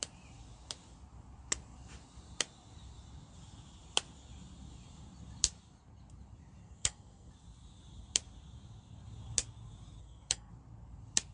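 A child's hands patting or slapping together, about eleven sharp slaps at uneven spacing, roughly one a second.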